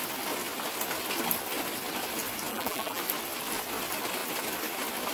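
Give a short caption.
Steady rain falling, an even hiss with scattered sharp drop taps, as rainwater hits and streams down a clear plastic sheet.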